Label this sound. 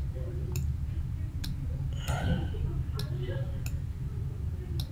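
computer mouse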